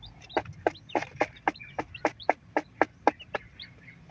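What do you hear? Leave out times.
Native chicken chicks and their hen pecking feed grains off a cardboard sheet.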